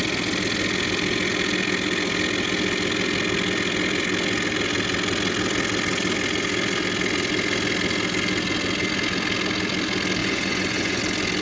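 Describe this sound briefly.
YTJ 1200C flat jig saw machine running steadily, its vertical blade reciprocating rapidly as it cuts a wooden die board along the marked outline.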